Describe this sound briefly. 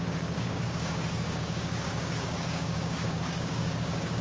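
Passenger ferry's engine running with a steady low drone, under wind buffeting the microphone and water rushing past the hull.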